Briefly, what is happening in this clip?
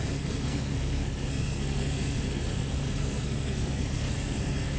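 Helicopter in flight heard from inside the cabin: steady engine and rotor noise, a constant low drone under a broad rushing hiss.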